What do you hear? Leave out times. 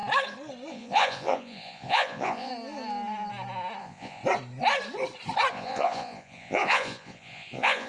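Dogs squabbling over a food bowl: growling and snarling mixed with barks.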